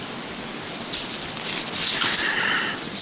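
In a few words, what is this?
pen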